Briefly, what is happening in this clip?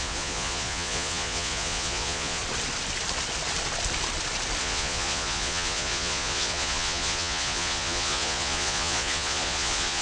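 Backyard pond waterfall splashing steadily as water spills down stacked-stone cascades and drops about two feet into the pond, pumped at about 4,000 gallons an hour.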